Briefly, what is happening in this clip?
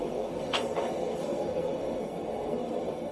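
Hardened steel tool pieces clinking against each other and the steel base as a blacksmith's guillotine tool is handled and set down.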